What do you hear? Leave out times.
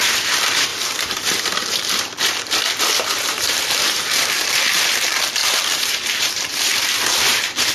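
Baking parchment crinkling and rustling as hands roll and press a log of biscotti dough wrapped in it.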